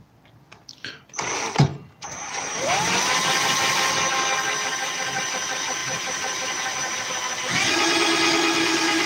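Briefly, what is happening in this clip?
Cordless drill spinning a circular saw's armature while a needle file is held against its copper commutator to clean the burnt bars.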